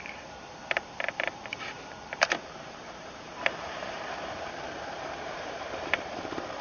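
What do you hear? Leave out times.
Camera picking up its own handling.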